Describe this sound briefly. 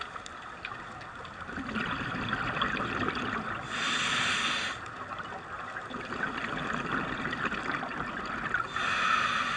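Scuba diver breathing through a regulator underwater.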